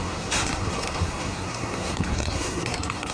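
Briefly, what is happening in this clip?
Mini pig chewing and tearing grass with open-mouthed smacking.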